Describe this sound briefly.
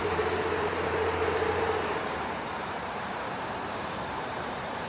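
A steady, high-pitched chorus of crickets trilling without a break.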